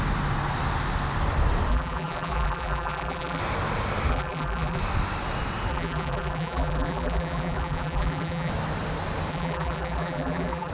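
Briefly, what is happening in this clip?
A car driving: steady road and engine rumble with a faint engine hum, and wind on the microphone.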